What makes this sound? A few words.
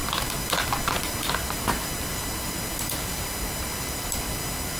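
computer keyboard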